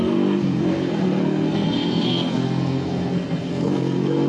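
A motor vehicle's engine running close by in the street, its note dipping and then climbing again near the end as it revs.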